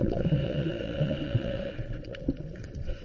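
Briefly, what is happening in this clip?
Scuba diver breathing through a regulator underwater.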